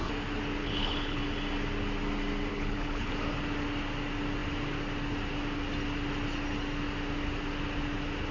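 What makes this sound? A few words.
machine hum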